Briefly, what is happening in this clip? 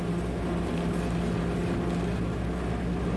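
Electric rack-railway car of Genoa's Granarolo line.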